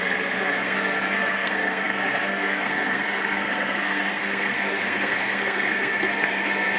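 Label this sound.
meat grinder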